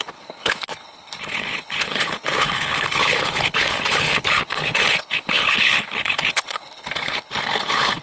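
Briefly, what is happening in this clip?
Hand coping saw cutting notches into a small wooden block held in a vise, a rasping back-and-forth with a few short pauses.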